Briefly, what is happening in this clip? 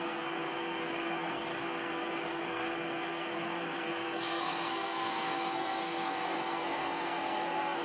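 Ryobi RBDS4601G belt and disc sander running with a steady hum.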